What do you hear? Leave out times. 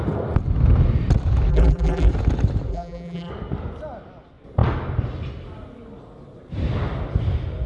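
Weightlifting training-hall ambience: voices talking in a large echoing hall, broken by repeated sharp thuds and clanks of Eleiko bumper-plate barbells being dropped and set down on lifting platforms.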